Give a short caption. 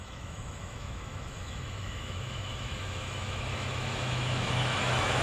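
Freight train approaching on the line.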